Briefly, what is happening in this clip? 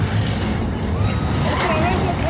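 Race car engines running on the oval, a steady low drone.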